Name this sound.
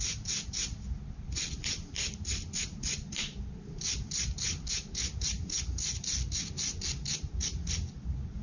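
brush scrubbing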